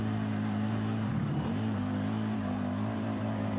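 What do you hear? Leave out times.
Engine of a mud buggy on tractor-tread tires held at high revs as it churns through a deep mud pit.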